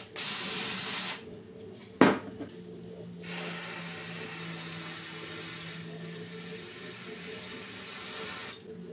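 Aerosol carburetor cleaner spraying through its thin extension straw into a golf cart carburetor's jets and passages. There is a short puff, then a loud one-second blast, then a long spray of about five seconds from about three and a half seconds in. A single sharp knock comes between the blast and the long spray.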